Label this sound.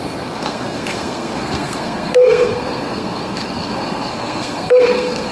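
percussion knock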